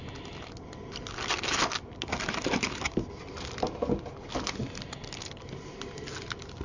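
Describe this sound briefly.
A cardboard trading-card hobby box being opened and its foil packs handled.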